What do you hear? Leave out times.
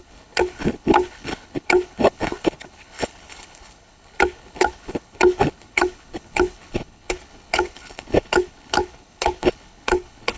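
Hatchet striking the top of an upright wooden pole again and again, pounding it into a log.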